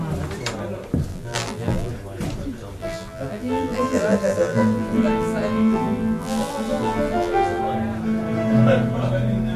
Tallinn, Koidu - corridor
sounds in the corridor